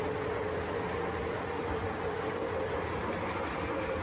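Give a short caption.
O gauge model trains running on three-rail track: a steady whir of motors and wheels rolling over the rails.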